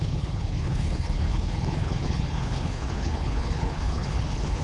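Steady low engine rumble and road noise inside a moving MSRTC state transport bus as it runs slowly in traffic.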